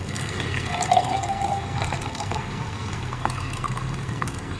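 Unstrained green tea poured from a stainless-steel saucepan into a glass mug: a steady stream of liquid splashing and trickling into the glass as it fills.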